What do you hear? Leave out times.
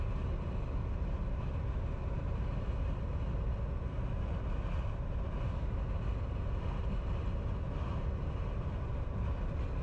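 Steady cab noise inside a Volvo semi-truck at highway speed: the diesel engine's low drone mixed with tyre and road noise, even in level and pitch throughout.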